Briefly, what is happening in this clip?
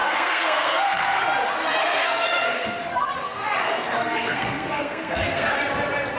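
Basketball game sounds echoing in a gym: a ball bouncing on the hardwood court under a steady mix of players' and spectators' indistinct voices and shouts.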